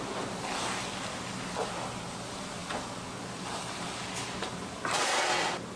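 Wooden spatula stirring and scraping a pan of stir-fried seaweed stems in a large nonstick frying pan, with short strokes and one longer, louder scrape about four and a half seconds in, over a steady low hum.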